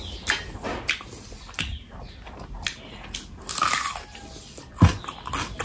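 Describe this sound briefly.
Close-miked eating sounds of someone eating biryani and mutton curry by hand: wet chewing and lip-smacking, a dense run of short clicks throughout.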